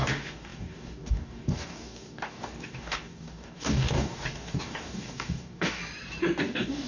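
Cardboard box knocked and bumped about by a cat: a string of thuds and light knocks, with a louder thump about four seconds in.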